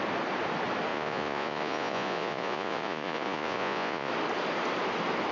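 A steady, even rushing hiss with no distinct events, and a few faint high ticks.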